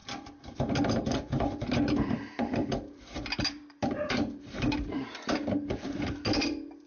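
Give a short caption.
Pipe wrench and pliers scraping and grating on a badly rusted kitchen sink basket strainer and its drain slip nut as they are worked loose, with irregular rasping and clicking.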